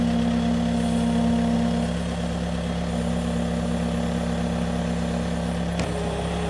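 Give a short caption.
2006 Bobcat T300 tracked skid steer's Kubota four-cylinder diesel engine running while the machine is worked. Its arms come down and it drives on its tracks.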